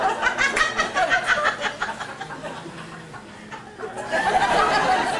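Audience laughing: loud for the first two seconds, tailing off, then swelling again for a second or so near the end.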